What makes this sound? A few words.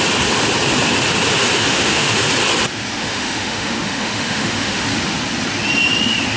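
sea waves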